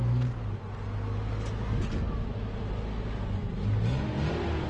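A motor vehicle's engine running steadily, its pitch rising briefly about four seconds in as it speeds up.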